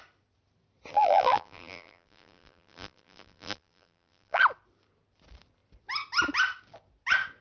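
A Chihuahua puppy yapping: several short, high-pitched barks spread out with pauses between them, along with a few faint clicks.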